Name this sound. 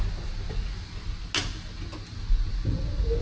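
truck cab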